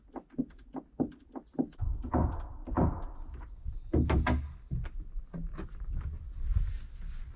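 A run of quick light clicks, about five a second, then loud wooden knocks: two sharp ones about half a second apart and a tight cluster a second later, as a freshly built wooden table is handled and pressed on a plank deck.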